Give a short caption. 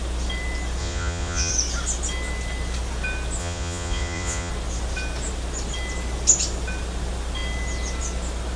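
Birds chirping in clusters of short high calls.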